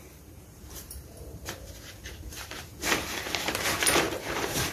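Items and their packaging being handled: a few faint clicks, then plastic packaging rustling and crinkling from about three seconds in.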